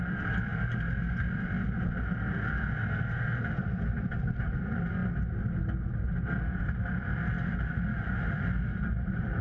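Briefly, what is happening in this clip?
Subaru rally car's flat-four engine running hard, with its pitch rising and falling through the gears, heard inside the stripped-out cabin along with tyre and road noise.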